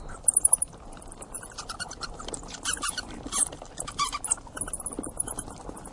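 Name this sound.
lizard; jerboa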